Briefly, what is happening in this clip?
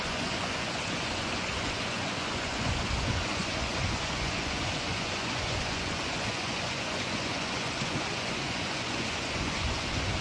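Steady rush of running water, like a mountain stream.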